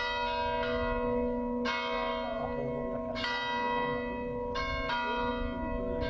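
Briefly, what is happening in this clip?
Hand-rung peal of five church bells, the tenor in B, striking one after another with overlapping, long-ringing tones over a steady hum.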